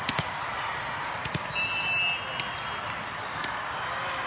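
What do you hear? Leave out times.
Indoor volleyball match ambience: a steady din of crowd and play noise.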